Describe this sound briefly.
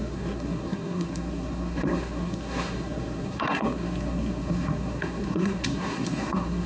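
Irregular clinks, taps and knocks of a utensil and bowl against a baking dish as marinated fish and sliced vegetables are spooned into it, coming in scattered clusters over a steady low hum.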